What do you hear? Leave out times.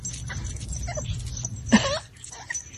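French bulldog puppy giving a string of short, faint whines and yips.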